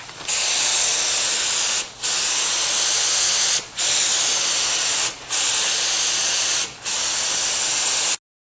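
HVLP gravity-feed paint gun spraying a coating, a steady hiss in five passes of about one and a half seconds each with short gaps between them as the trigger is let off. The sound cuts off suddenly near the end.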